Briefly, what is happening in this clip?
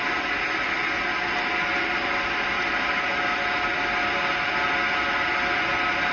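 Steady machine hum of factory equipment: a constant hiss with several steady whining tones, unchanging throughout, with no cycling or impacts.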